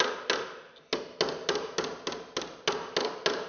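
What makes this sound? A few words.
hammer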